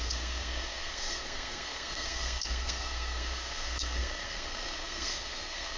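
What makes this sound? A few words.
mouse click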